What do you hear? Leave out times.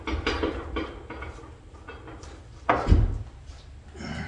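A paintbrush stroking liquid paint stripper onto a wooden door.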